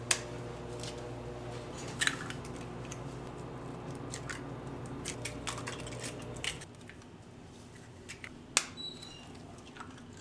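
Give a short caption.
Kitchen working sounds: a steady electric hum of machinery with scattered sharp clinks and knocks of utensils and metal pans being handled.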